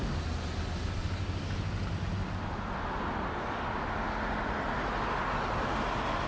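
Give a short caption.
Heavy diesel trucks, including loaded log trucks, driving past, their engines and tyres swelling and fading as each one goes by, over steady road traffic.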